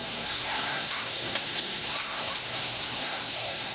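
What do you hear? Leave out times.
Shrimp and other food sizzling on a hot hibachi flat-top griddle: a steady frying hiss. Diners' voices are in the background.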